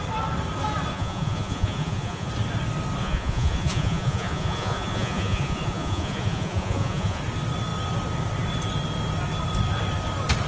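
Steady low rumble of a parked fire truck's diesel engine running, with a short thump about three seconds in.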